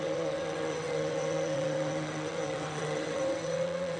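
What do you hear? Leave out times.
Electrolux Intensity upright vacuum cleaner running loud and steady with its suction motor and brush roll on, being pushed over carpet. The owner suspects it may just be that noisy.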